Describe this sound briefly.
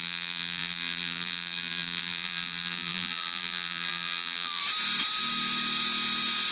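Electric drill spinning a wheel against the rusty steel bolster of a pocket knife.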